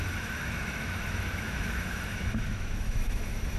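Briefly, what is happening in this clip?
Wind rumbling on the microphone of a kayak's bow-mounted camera as the kayak moves over calm water.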